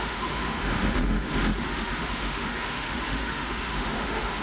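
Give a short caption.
Wind rushing and buffeting over a bike-mounted camera's microphone.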